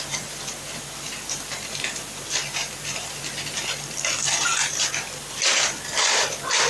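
Kittens scratching and digging in granular cat litter: a run of short, faint scrapes, with a few louder ones near the end.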